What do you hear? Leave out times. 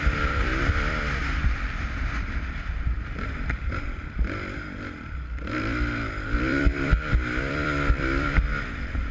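Honda CRF450 motocross bike's single-cylinder four-stroke engine being ridden hard, revving up and backing off again and again through the track's sections, heard from a camera mounted on the rider. A constant low rumble of wind runs underneath, with occasional sharp knocks from the bike.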